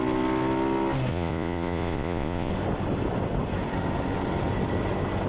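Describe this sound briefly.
Rusi Mojo 110 mini bike's small engine running on the road, its pitch rising and falling with the throttle over a steady rush of wind noise.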